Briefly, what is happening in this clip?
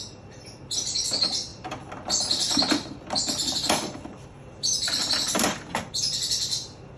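Ink cartridges being handled and snapped into an HP DeskJet Plus 4132's carriage: scattered plastic clicks and knocks.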